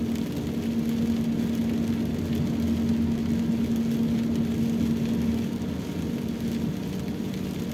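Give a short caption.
Steady cabin noise of a Toyota Rush driving on a wet road: engine hum and tyre noise. A low drone swells and fades a few times.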